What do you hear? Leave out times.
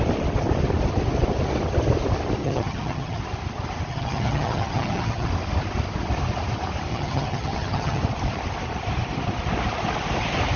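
Gletscherblitz roller coaster train running along its track, a steady mechanical rumble with wind noise on the microphone.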